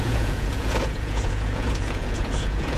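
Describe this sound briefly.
Four-wheel-drive vehicle's engine running with a steady low drone at slow speed on a rough dirt track, with frequent knocks and rattles from the bumps.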